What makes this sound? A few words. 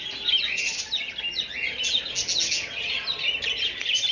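parrot flock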